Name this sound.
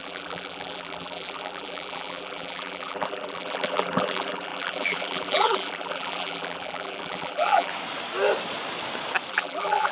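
splash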